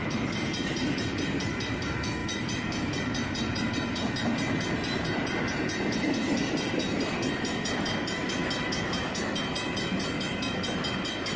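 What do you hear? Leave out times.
Double-stack intermodal well cars of a freight train rolling steadily past, a continuous rumble of steel wheels on rail. The grade-crossing bells keep ringing over it without a break.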